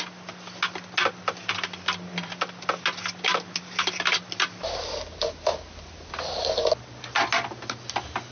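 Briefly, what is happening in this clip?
Flat iron being worked through hair: irregular light clicks and clacks as its plates close and are handled, with soft rustling of hair now and then.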